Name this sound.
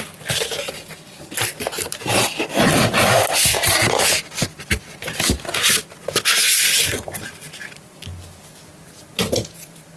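cardboard envelope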